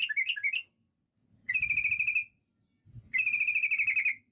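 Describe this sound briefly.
Yellow-vented bulbul (trucukan) singing.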